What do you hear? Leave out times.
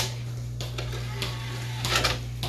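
Philips CDR 778 CD recorder's disc drawer closing and the drive starting to read the disc.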